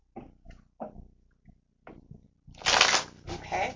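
A deck of tarot cards being handled and shuffled: faint scattered sounds, then a short, loud shuffle about three seconds in, followed by a few smaller ones.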